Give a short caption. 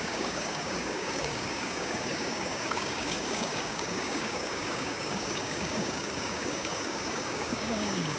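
River water running steadily over stones, a continuous rushing.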